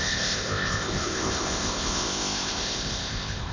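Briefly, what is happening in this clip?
Two jet airliners on final approach pass low overhead one after the other.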